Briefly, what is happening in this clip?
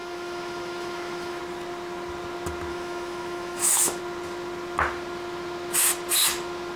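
Bursts of compressed air hissing from a 3D-printed pneumatic valve block and double-acting cylinder as the valve rod is pushed and the piston shifts.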